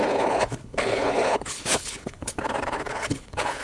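A Sakura Micron fineliner pen scratching across vellum drawing paper in several quick strokes, each under a second, with brief pauses and a few light ticks between them as the pen is lifted and set down.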